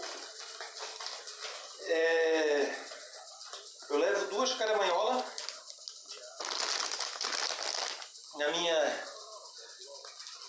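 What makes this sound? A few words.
plastic bag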